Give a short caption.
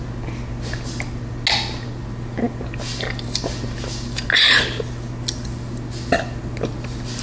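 Someone drinking from a paper cup.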